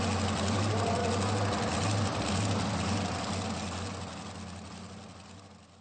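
Super modified two-wheel-drive pulling truck's engine idling steadily, fading out over the last couple of seconds.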